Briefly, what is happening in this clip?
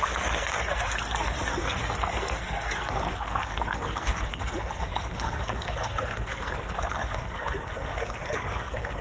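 Small shallow creek flowing and trickling over stones in a steady rush of water.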